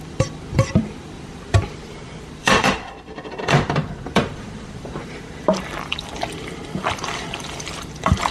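A utensil knocks and clinks now and then against a nonstick skillet, with soft wet sounds of ground-beef tomato sauce being mixed into egg noodles. The loudest knock comes about two and a half seconds in.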